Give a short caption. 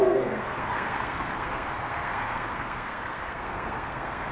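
Steady running noise of a steam-hauled passenger train behind the A1 Pacific 60163 Tornado as it draws away around a curve.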